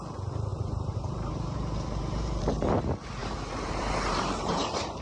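Motorcycle engine running steadily as the bike rides along, with wind rushing over the microphone in gusts. An oncoming tractor passes near the end.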